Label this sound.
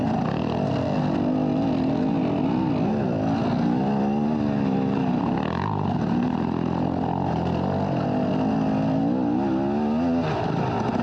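dirt bike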